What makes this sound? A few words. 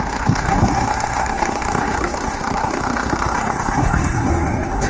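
vehicle engine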